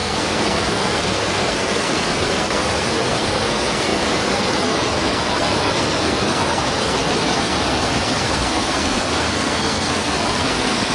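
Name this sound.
waterfall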